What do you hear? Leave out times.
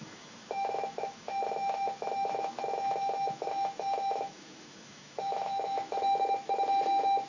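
Morse code (CW) tone from a President Jackson radio receiver.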